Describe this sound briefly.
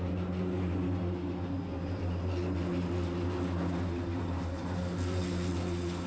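Stuttgart Stadtbahn light-rail train (SSB DT8) passing close by: a steady low hum from the electric traction drive, with higher motor tones that step up and down in pitch, over the rumble of steel wheels on rails.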